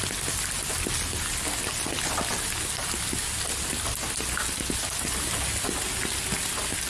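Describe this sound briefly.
Steady rain falling, with many separate drops ticking close by and a few louder drop hits.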